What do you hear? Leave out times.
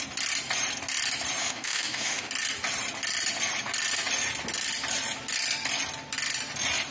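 Ratchet clicking in quick, even strokes as the spring of a Stroud parachute launcher is wound, the ratchet keeping the spring from unwinding.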